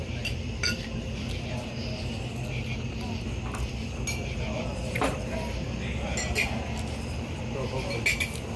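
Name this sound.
cutlery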